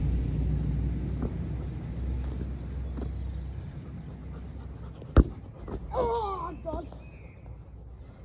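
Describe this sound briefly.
A football being kicked and struck on grass.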